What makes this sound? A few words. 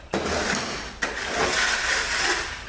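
spray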